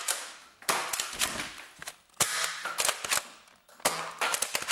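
BoomCo toy dart blaster firing plastic darts again and again, about one shot every second and a half: each a sharp pop followed by a quick cluster of plastic clicks and clacks.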